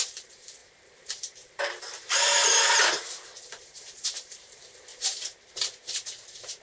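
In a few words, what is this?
drill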